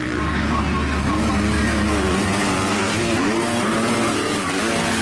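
Several motocross dirt bikes racing on a dirt track, their engines revving up and down again and again as the riders work the throttle and shift through the gears.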